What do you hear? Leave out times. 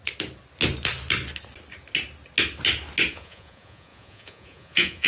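Walnuts being cracked by striking them with a hand-held stone on a metal cylinder: sharp knocks and cracking shells in about six bursts of several quick blows each, with short pauses between.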